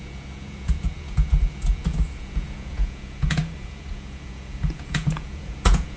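Computer keyboard keys being typed, scattered single keystrokes at irregular intervals, over a faint steady low hum.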